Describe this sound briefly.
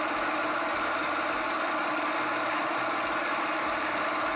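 Horizontal metal-cutting bandsaw running steadily as its freshly welded old blade cuts through metal stock clamped in the vise, a test of whether the weld holds.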